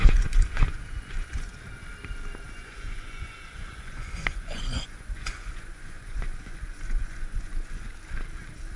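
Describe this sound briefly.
Bicycle riding over paved sidewalk: a steady rumble of the tyres and frame.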